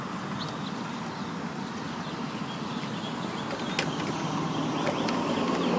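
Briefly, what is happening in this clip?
Grass-catcher bag being refitted to a Lawn-Boy mower with the engine off: the bag handled, with three sharp clicks of its frame.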